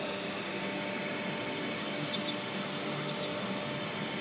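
Redsail 1325 CNC router with a 3 kW spindle cutting a pattern into a panel, together with the dust extraction drawing air through its hose and brush shroud. The noise is steady throughout.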